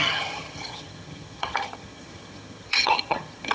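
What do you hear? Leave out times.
Handling and fitting parts onto a PVC pipe end cap: irregular clicks, taps and scrapes of plastic and metal.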